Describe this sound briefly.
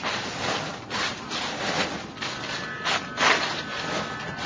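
Irregular rustling with light knocks and patters: dry leaves and debris being cleared out of a roof gutter and dropping down into the alley.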